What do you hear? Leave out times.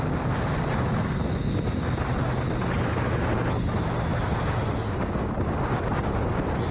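Wind buffeting the microphone on a BMW K1300S ridden at cruising speed, over the steady running of its inline-four engine.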